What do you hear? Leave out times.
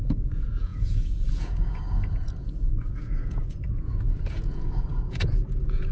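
Inside the cabin of a four-wheel-drive vehicle crawling over a rough, steep dirt road: a steady low rumble from the drivetrain and tyres, with irregular knocks and rattles from the body and suspension working over the uneven ground.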